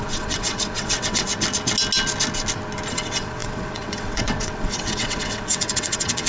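Hand ratchet clicking as the 13 mm caliper-to-bracket bolts on a truck's front brake are backed out, with a sharp clank about one and a half seconds in and a fast, even run of clicks near the end.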